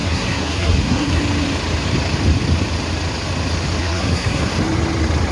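Ocean surf breaking and washing up a sandy beach: a steady rushing noise with a heavy low rumble.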